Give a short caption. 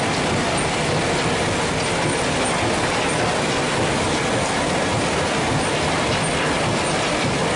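Alluvial cassiterite separating plant running: the steady, even noise of its vibrating screens, trommel, classifier, motors and pumps, mixed with flowing slurry water.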